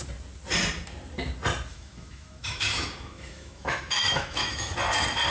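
Decorative objects being set down and shifted on a gold-rimmed tray on a stone tabletop: a series of light clinks and knocks, each ringing briefly.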